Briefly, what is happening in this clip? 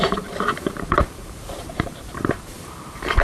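Hands handling the camera close to its microphone.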